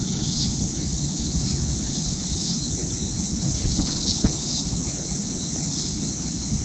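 Steady, high-pitched chorus of insects over a low rumble, with one sharp click a little past halfway.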